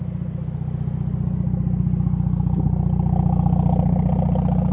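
Hyundai Elantra N's turbocharged 2.0-litre four-cylinder running at idle in N mode, its exhaust steady and growing a little louder. No rattle comes from the exhaust valve, which has a new Torcon spring: the fix is working.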